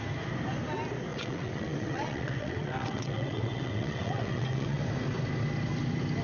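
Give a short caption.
Steady roadside street noise: a constant low rumble of passing traffic.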